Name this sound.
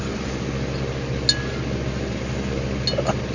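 dog collar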